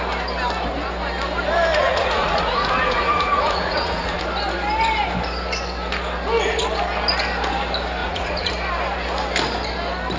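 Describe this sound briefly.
Gymnasium basketball sound: crowd voices and shouting, ball bounces and short sneaker squeaks on the hardwood, over a steady electrical hum.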